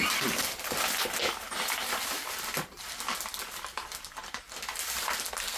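Plastic accessory bag crinkling and rustling as hands open it and rummage through the small parts inside. The rustling is irregular, with a couple of louder crinkles in the first couple of seconds.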